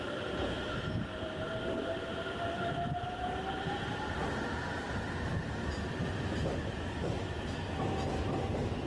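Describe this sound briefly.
Electric rail traffic at a station platform: the rumble and rail clatter of a JR 373-series electric train approaching to pass through.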